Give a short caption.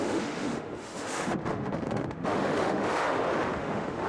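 Freefall wind rushing hard over a skydiver's camera microphone, surging and easing as the jumper moves.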